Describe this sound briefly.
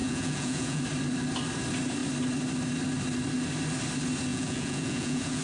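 Commercial wok range's burner and blower running.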